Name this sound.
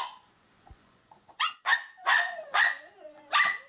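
dog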